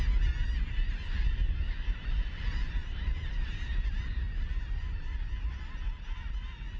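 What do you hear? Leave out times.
A flock of gulls calling, many squawks overlapping, over a steady low rumble.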